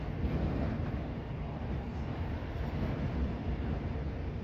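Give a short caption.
Steady running noise of a Class 319 electric multiple unit at speed, heard inside the passenger saloon: a continuous low rumble of wheels on rail and the body in motion.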